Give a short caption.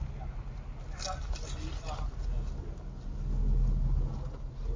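Steady low hum of idling vehicles, with indistinct distant voices and a few short clicks.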